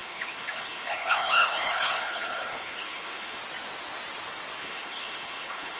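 A junglefowl crowing once: a short call of about a second and a half that ends on one held pitch. It sits over a steady background hiss, with a brief click just before it.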